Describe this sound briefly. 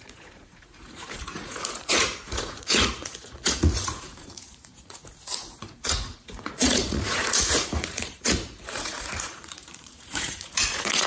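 Hands kneading, pressing and folding glossy slime mixed with glitter and sequins in a glass tray, giving irregular runs of small sticky clicks and crackles.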